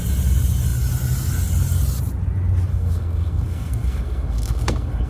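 Water hissing from a garden hose spray nozzle onto potting soil, cutting off about two seconds in. A steady low rumble runs underneath.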